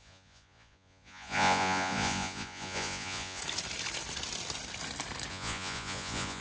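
Water splashing and streaming, starting suddenly about a second in and going on steadily with small crackles.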